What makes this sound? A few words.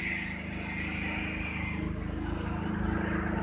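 broom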